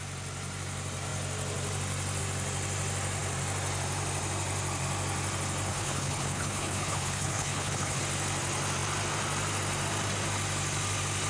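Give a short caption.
Kawasaki ZX-6R inline-four engine breathing through a Delkevic slip-on exhaust.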